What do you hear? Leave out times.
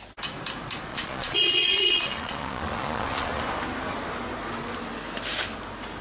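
Metal tool clicking and tapping against the steel bearing adjuster ring of a car differential as it is worked round.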